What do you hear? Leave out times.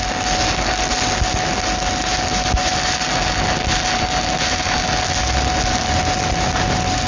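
Stick-welding arc burning a 7018 electrode, crackling and sizzling steadily, with a few sharp pops.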